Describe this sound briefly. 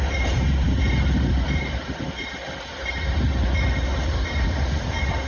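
Amtrak passenger train passing over a steel truss bridge.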